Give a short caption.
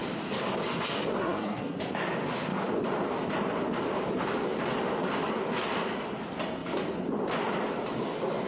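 Corrugated metal roofing sheet being lifted and shifted on a metal roof, rattling and scraping, with several sharp knocks.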